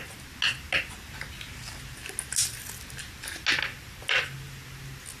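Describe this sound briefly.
Knife cutting Mamba chewy fruit candies: irregular sharp taps and short sticky slicing scrapes.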